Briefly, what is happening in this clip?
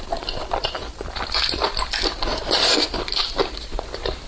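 Close-miked sounds of a person eating: chewing and mouth noises.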